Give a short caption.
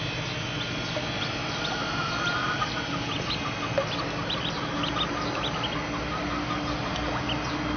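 A brood of Muscovy ducklings peeping constantly, many short, high chirps overlapping, as they swim in a tub of water.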